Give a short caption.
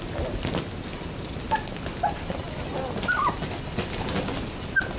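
Four-week-old standard poodle puppies yelping.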